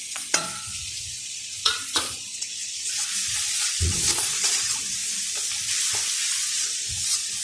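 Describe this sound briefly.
Onion paste with turmeric, chilli powder and salt sizzling in oil in a stainless steel kadai. A steel spatula scrapes and clicks against the pan as it is stirred.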